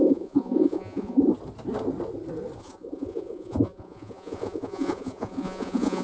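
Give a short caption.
Domestic fantail pigeons cooing.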